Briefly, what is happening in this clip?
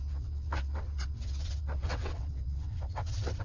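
Metal spoon spreading thick, creamy chocolate brigadeiro over sponge cake in an aluminium baking pan: a run of short, soft scrapes and light clicks of the spoon, over a steady low hum.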